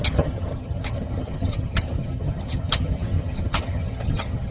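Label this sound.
crackling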